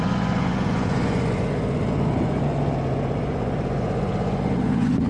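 Kubota BX23S sub-compact tractor's three-cylinder diesel engine idling steadily, with a single sharp knock about four and a half seconds in.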